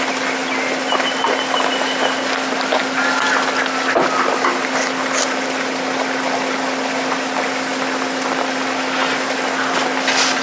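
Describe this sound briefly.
A goat crunching and chewing apple slices: a steady stream of irregular wet crunches and clicks.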